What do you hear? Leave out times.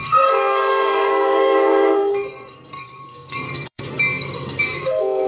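Grade-crossing bells ringing steadily while an approaching Coaster commuter train sounds its multi-chime horn for the crossing in five blasts, the third one short.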